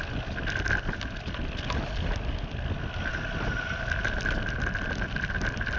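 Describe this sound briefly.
Wind buffeting the action camera's microphone during a descent on a gravel road, with tyres crunching and rattling over loose stones.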